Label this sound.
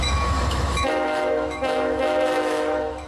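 diesel locomotive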